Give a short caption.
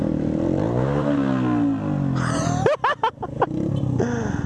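Motorcycle engine running through its loud exhaust, heard from the rider's seat in slow traffic.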